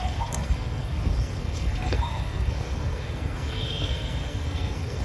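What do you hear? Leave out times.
Outdoor forest ambience: a steady low rumble with faint, scattered short chirps and a few soft clicks.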